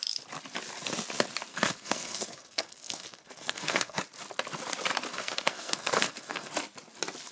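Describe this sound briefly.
Yellow padded bubble mailer being cut with a box cutter and torn open by hand, its paper and bubble lining crinkling and rustling in irregular bursts.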